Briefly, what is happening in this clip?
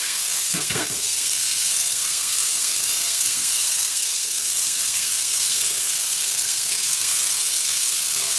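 Cold tap water running into a kitchen sink as a hot cast-iron roaster is emptied and rinsed.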